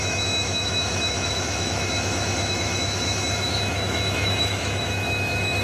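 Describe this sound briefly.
EMD 16-710 two-stroke V16 diesel engine of a WDP-4D locomotive running steadily after start-up: an even, rhythmic low throb under a constant high whine.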